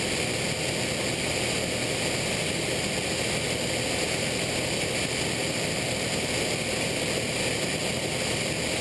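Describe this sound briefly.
Single-engine light aircraft's piston engine and propeller running steadily, heard loud inside the cabin.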